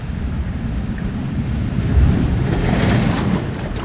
Puerto De Sardina, Gran Canaria, between stones
Las Palmas, Spain, 26 January 2017